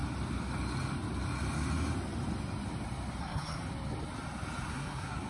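Heavy diesel engines of a Shantui DH17 bulldozer and a dump truck running under load as the dozer pushes the stuck truck forward: a steady low rumble.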